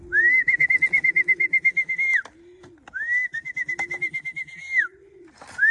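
A trilled whistle blown three times, each call about two seconds long, to call circling racing pigeons down to the loft. Pigeons coo underneath.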